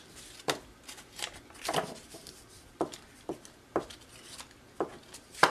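Paper being handled on a tabletop: a string of short rustles and light taps, roughly one or two a second, as painted paper pieces are shifted and laid down.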